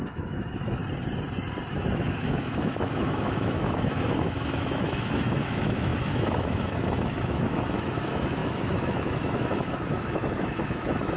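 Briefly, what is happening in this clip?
Motorbike running at steady speed along a road, heard from the rider's seat, with wind rushing over the microphone.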